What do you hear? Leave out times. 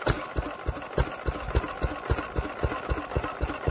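Small vintage air-cooled stationary engine running steadily after a hand start, with even, regular exhaust beats.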